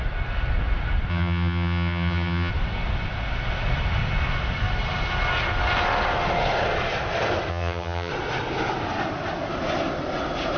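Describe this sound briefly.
Boeing 737 twin-jet at takeoff thrust, rolling down the runway and lifting off: continuous jet engine noise with a whining fan tone.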